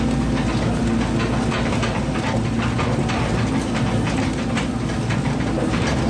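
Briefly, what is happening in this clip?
Hydraulic excavator's diesel engine running steadily, heard from inside the cab, with frequent irregular clanks and rattles as the machine travels on its tracks carrying a load in the bucket.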